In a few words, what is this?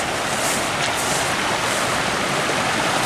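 river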